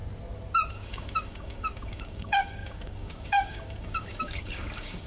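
A bird giving a string of short chirping calls, about eight in all, the two loudest and lowest near the middle, over a steady low hum.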